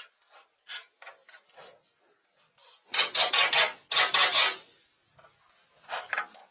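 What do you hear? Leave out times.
Wood being abraded by hand.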